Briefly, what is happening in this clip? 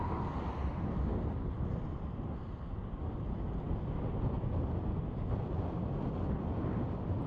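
Steady wind noise buffeting the microphone of a camera on a moving bicycle, a low rushing rumble with the ride's road noise under it.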